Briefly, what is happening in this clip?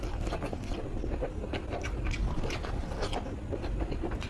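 Close-miked eating sounds of a person chewing and slurping a mouthful of noodles, with many short wet clicks of the mouth.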